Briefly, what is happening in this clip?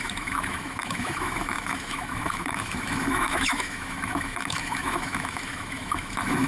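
Paddle strokes and water washing along the hull of a paddled race boat, heard from its bow deck.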